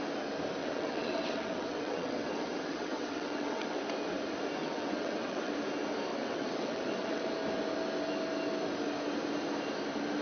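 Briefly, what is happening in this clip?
Hydraulic pump of a radio-controlled Liebherr 924 wheeled excavator running, a steady whining hum that comes and goes in stretches as the grapple arm moves, over a constant noisy hall background.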